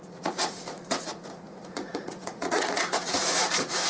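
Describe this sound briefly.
Masking tape being pulled off the roll and torn, mixed with foam airframe parts rubbing and knocking as they are handled and taped together for a trial fit: a string of irregular rasps, rips and rubs with short pauses between.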